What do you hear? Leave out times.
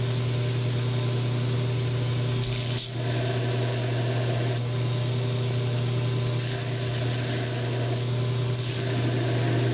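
Grizzly G1015 knife belt sander running with a steady motor hum while a mild-steel pommel is ground against the belt.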